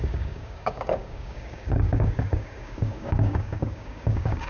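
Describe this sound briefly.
Sliced mushrooms, green onions and garlic sizzling in butter in a skillet, with a spoon knocking and scraping against the pan at irregular intervals as they are stirred.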